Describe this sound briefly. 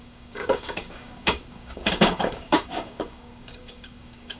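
Scattered light clicks and knocks of a pneumatic cylinder and metal pipe parts being handled and fitted together.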